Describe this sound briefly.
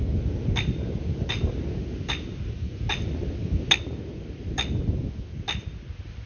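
A ratchet on a casket lowering device being cranked.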